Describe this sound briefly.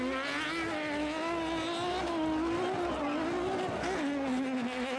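Car engine held at high revs while spinning donuts, its pitch wavering up and down.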